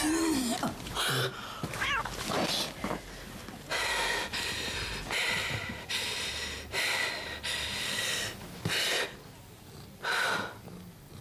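Domestic cat meowing again and again, a call roughly every second and a half, the first one sliding up and down in pitch.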